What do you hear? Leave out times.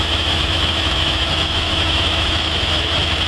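Several portable sawmill engines running at once in a steady mechanical drone, with a constant high hiss over it.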